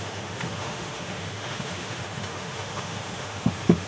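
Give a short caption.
Pot of stew boiling steadily in its broth.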